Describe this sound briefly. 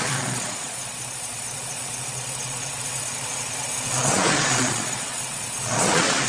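350 cubic-inch small-block Chevrolet V8 with FiTech fuel injection and dual Dynomax mufflers idling.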